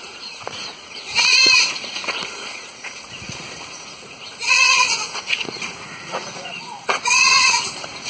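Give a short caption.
Goats bleating.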